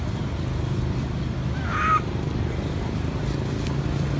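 A baby macaque gives one brief harsh cry about two seconds in, over a steady low rumble.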